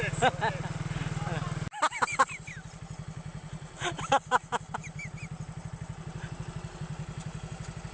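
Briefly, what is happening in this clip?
Small automatic motor scooter's single-cylinder engine running as it rides slowly toward the camera on a dirt track.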